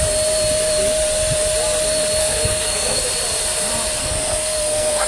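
Electric disinfectant sprayer running steadily: a constant motor hum with an even hiss of spray.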